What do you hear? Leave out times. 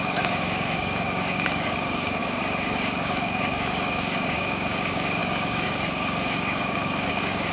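Wood fire crackling under chicken wings grilling on a metal grate, over a steady engine-like hum.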